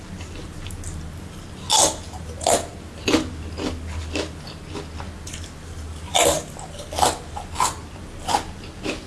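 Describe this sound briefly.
Close-miked biting and chewing of crunchy fried Indian snacks.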